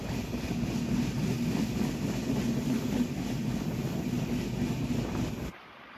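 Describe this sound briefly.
Intercity passenger train running on broad-gauge track, heard from an open door of a moving coach: a steady rumble of wheels on rail with a low hum.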